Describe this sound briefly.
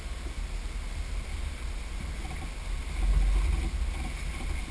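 Muffled low rumble of a Jeep crawling over slickrock, picked up by a camera mounted on its body.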